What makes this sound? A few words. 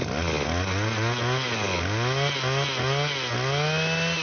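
brushcutter engine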